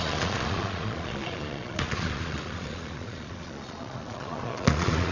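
Two sharp knocks about three seconds apart, the second louder, over a steady background murmur.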